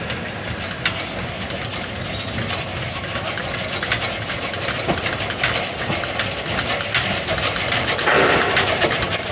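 Narrow-gauge 2-6-2 tank steam locomotive hissing steam, with irregular metallic clicks and clanks. The hiss swells into a louder burst about eight seconds in.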